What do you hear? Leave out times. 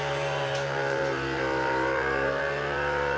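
Bonsenkitchen vacuum sealer's pump running steadily, drawing the air out of a bag of beef stew meat on the dry setting.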